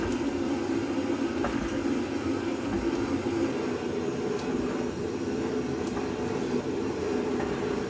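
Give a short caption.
Hammer blows on a hot axe head on the anvil.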